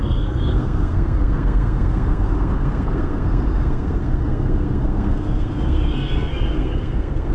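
Motorcycle running at about 50 on a busy highway: a steady, loud rush of wind on the camera's microphone with engine and road noise beneath. Faint high tones sound briefly near the start and again for a couple of seconds past the middle.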